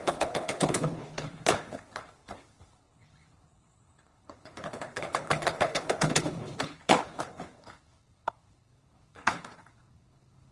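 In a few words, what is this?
skateboard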